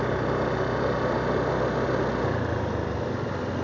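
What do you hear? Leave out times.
Motorbike engine running steadily while riding along a road.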